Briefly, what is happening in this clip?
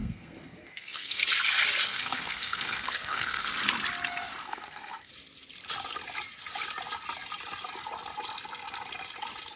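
Water splashing and sloshing in an aluminium pot as rice is washed by hand under an outdoor tap, in uneven swells with scattered sharp clicks and knocks.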